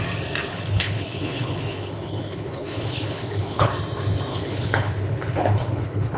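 Metal spatula scraping and tapping against a metal kadai, several separate clicks, as chopped tomato is stirred into frying onions. Under it is a hiss of hot oil sizzling, stronger in the first half, and a steady low hum.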